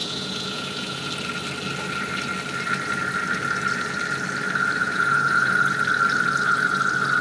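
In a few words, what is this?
water stream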